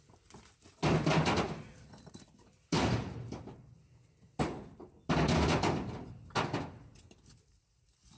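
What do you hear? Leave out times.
Old used bricks being tossed one at a time into a trailer bed, each landing with a sharp knock that fades quickly; about a dozen irregular impacts, some in quick pairs.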